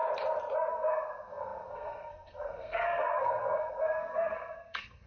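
An animal's high, wavering whine, held for about two seconds, then again from about two and a half seconds in for nearly two seconds.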